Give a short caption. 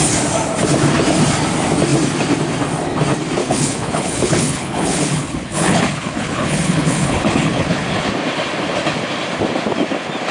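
Container flatcars of a freight train rolling past close by, wheels clattering over the rail joints, with a few brief high-pitched wheel squeals.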